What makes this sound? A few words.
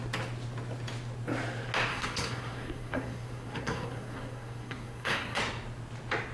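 hose clamp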